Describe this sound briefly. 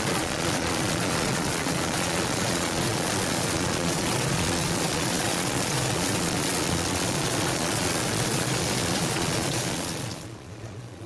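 Heavy rain pouring onto leaves, grass and bare ground.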